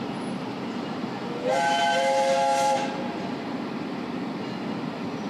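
Lehigh Valley Vulcan 0-6-0 steam locomotive #126 sounding one short chime whistle blast of a little over a second, several notes at once, about one and a half seconds in, over a steady hiss and rumble from the locomotive as it pulls in.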